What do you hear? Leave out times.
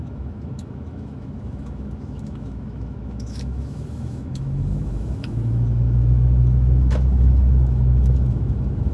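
Car engine and road noise heard from inside the cabin while driving.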